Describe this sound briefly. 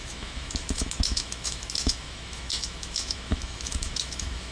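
Typing on a computer keyboard: a fast, irregular run of faint key clicks.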